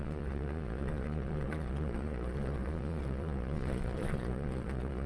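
Steady low drone of a truck's engine and tyres at cruising speed, heard from inside the cab.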